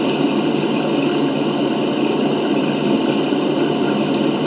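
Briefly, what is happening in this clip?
Steady low background hiss of room tone, with no distinct footsteps or other events standing out.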